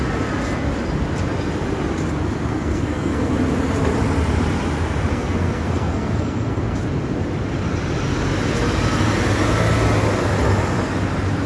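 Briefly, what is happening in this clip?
Street traffic: a steady hum of car engines and tyres on the road, swelling and fading several times as vehicles drive past.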